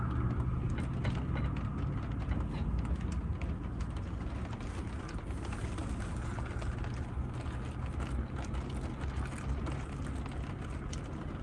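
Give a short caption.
Hot water poured from a small pot into a pour-over coffee cone on a mug, with light clinks and knocks of cookware over a low steady hum.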